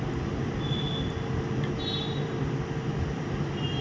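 Steady room background noise: a low rumble with a constant hum, and a few faint, short high-pitched chirps about a half, one and a half and three and a half seconds in.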